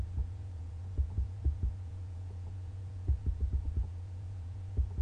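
A steady low hum with irregular soft low thumps in small clusters, a few times.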